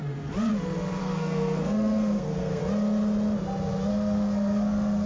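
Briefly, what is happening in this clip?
Brushless motors and 5-inch props of an FPV racing quadcopter (Lumenier 2207 2700kv motors, HQ 5x4.3x3 props) whining.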